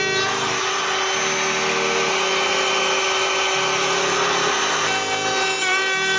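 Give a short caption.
A handheld trim router runs at full speed with a steady high whine, its bit chamfering the edge of a round wooden disc, the cutting hiss swelling and easing as the disc is worked round in short passes.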